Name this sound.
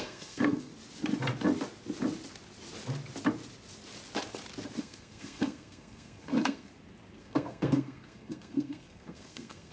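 furniture clatter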